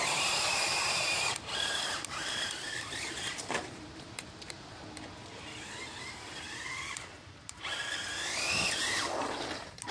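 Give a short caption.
Radio-controlled Kyosho Outrage truck's Titan 550 12-turn brushed electric motor and drivetrain whining, rising and falling in pitch again and again as the truck speeds up and slows down, over the hiss of its tyres on wet concrete.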